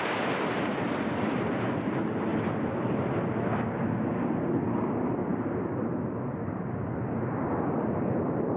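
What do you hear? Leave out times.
Jet engine noise from a formation of jets flying overhead.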